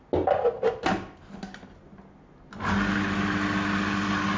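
A few knocks as the food processor's plastic lid is fitted, then about three seconds in its motor starts and runs steadily with a hum, blending boiled chickpeas with cold water into a paste for hummus.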